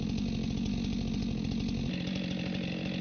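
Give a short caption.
Stihl chainsaw cutting through a log at full throttle, its engine pitch dipping under load and picking back up again and again.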